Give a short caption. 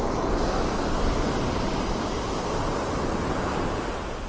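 Ocean surf breaking and washing up a sandy beach, with wind rumbling on the microphone.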